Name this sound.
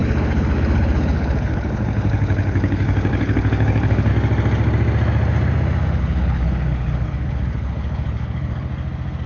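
tractor engine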